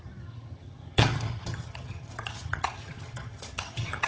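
Table tennis ball being served and rallied: a loud thump about a second in, then sharp clicks of the ball off bats and table about every half second.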